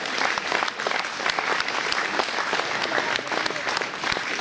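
Audience applauding, dense steady clapping from a roomful of people.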